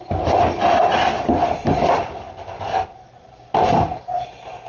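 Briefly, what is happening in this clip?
Cardboard shipping box and packaging scraping and rustling as a hand rummages inside and lifts items out.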